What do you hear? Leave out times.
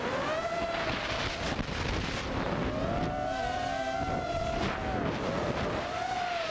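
Brushless motors and propellers of an FPV racing quadcopter (Cobra 2204 1960 kV motors on 5045 bullnose props) whining in flight, the pitch swooping up and down with the throttle through hard turns. Wind rushes over the onboard camera's microphone throughout.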